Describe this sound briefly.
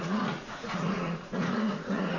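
English Cocker Spaniel puppies growling in play while tugging at a toy, a steady run of short, low growls one after another.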